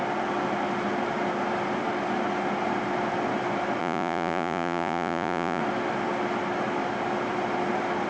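Toaster reflow oven running at reflow heat, heating element on: a steady low hum with an even hiss underneath.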